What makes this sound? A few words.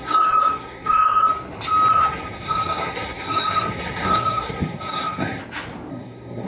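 reversing alarm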